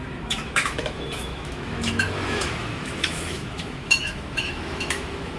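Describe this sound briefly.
Metal spoons clinking and scraping against ceramic bowls and plates as people eat, in irregular clinks, some ringing briefly.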